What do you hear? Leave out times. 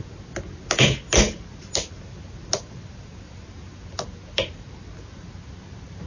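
Irregular sharp metallic clicks of a lock pick and tension tool working the pin stack of an ISEO 5-pin euro cylinder, which is fitted with spool pins, during single pin picking.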